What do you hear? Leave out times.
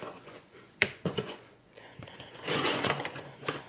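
Handling noises as containers are moved about on a counter: a few light knocks and bumps.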